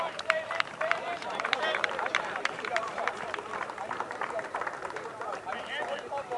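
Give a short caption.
Several players' voices shouting and calling across an outdoor pitch, overlapping.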